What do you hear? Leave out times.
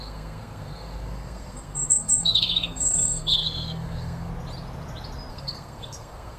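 Songbirds singing outdoors in about four bursts of quick, high chirps and trills, over a low steady background rumble.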